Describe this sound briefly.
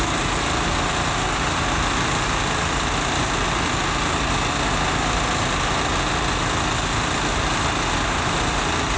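Vibratory pile-driving rig running steadily while setting steel sheet piles: a constant, unchanging engine and machine noise.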